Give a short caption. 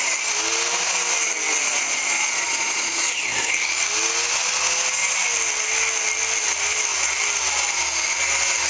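Electric angle grinder with a grinding disc, running continuously as it cuts into the plastic housing of a Kärcher pressure washer.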